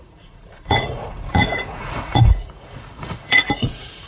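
Metal fork clinking against a dish while eating, a handful of sharp clinks with brief ringing, spaced roughly half a second to a second apart, with a quick run of clinks near the end.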